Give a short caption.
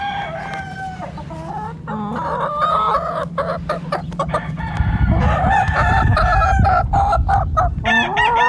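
Gamefowl roosters crowing over and over, with clucking between the calls.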